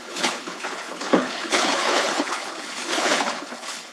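Plastic-bagged frozen packages rustling and crinkling as they are handled and pulled from a freezer, with one sharp knock about one and a half seconds in.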